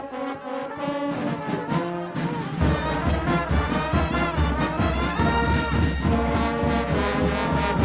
Rue du Général de Gaulle, Zuydcoote, France - Carnaval de Zuycoot
Dans le cadre des festivités du Carnaval de Dunkerque
Bande (défilée) de Zuydcoot (Département du Nord)